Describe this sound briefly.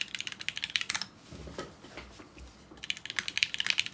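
Fast typing on a 60% mechanical keyboard with Cherry MX Black switches in an aluminum case.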